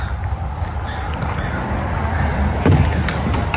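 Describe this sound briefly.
Crows cawing in a steady series of short harsh calls, over a low rumble.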